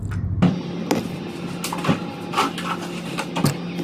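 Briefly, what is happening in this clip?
Pot of pasta water at a rolling boil.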